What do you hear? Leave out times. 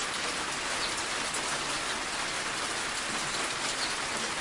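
Steady rain falling on a moving car's windshield and roof, heard from inside the car: a constant hiss with scattered sharp ticks of single drops.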